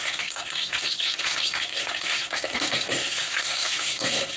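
Mustard seeds spluttering in hot coconut oil with dried red chillies: a steady sizzle full of rapid, sharp pops.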